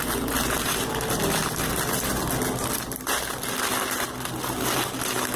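Clear plastic wrapping crinkling and crackling as hands handle it, in a quick run of small rustles.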